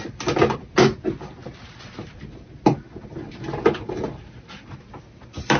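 Scattered handling clicks and knocks, with light rustling, from a snake enclosure being opened and a western hognose snake lifted out. The sharpest click comes about half a second in, and another about two and a half seconds in.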